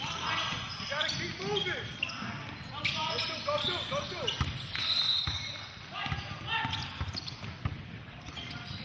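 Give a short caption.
Basketball game play on a hardwood gym floor: a ball dribbling and bouncing in repeated thuds, mixed with players' and spectators' indistinct voices in a large hall.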